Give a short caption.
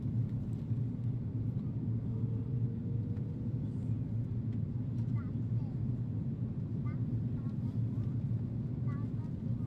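Steady low cabin noise of an Airbus A330-300 on descent, airflow and its Rolls-Royce Trent 772B engines heard from a window seat inside the cabin.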